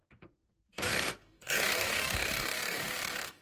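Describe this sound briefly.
Cordless impact wrench hammering on a rear subframe bolt to loosen it.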